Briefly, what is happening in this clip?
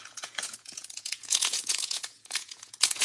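Foil wrapper of an Upper Deck hockey card pack being torn open and crinkled by hand.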